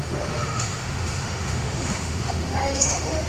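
Macaques calling: soft pitched calls in the second half, then a short shrill squeal near the end, over a steady low rumble.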